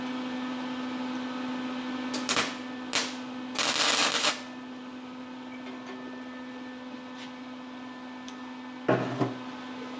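Lincoln 180 MIG welder striking short welding arcs on a metal branch. There are two brief tacks about two seconds in, a longer weld of well under a second just after, and two more quick tacks near nine seconds in, over a steady hum.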